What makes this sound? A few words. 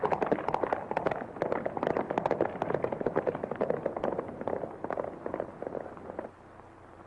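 horse hooves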